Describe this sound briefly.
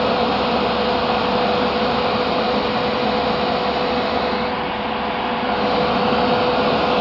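Nidec server fan running at speed, drawing air through a kitchen-hood filter pad: a steady rush of air with a constant humming tone.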